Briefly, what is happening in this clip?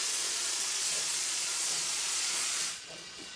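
Two small steam tank engines pulling a goods train away.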